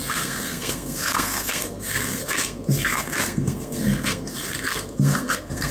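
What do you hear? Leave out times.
Risen yeast dough being punched down and pressed by a gloved hand in a glass bowl, knocking the air out of it: faint, irregular squishing and tearing of the dough with a few soft dull knocks.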